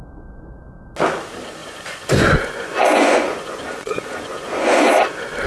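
Compressed-air blow gun fired in short blasts: a sharp burst about half a second in, two longer hissing blasts, and another sharp burst near the end.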